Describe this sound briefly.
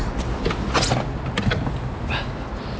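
Steady low rumble on the microphone.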